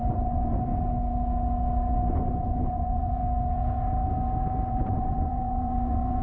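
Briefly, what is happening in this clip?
Steady drone of a ship's engines and machinery: a constant hum with a steady whine above it over a low rumble, with wind buffeting the microphone.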